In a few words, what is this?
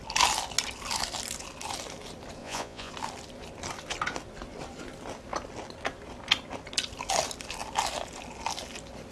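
eating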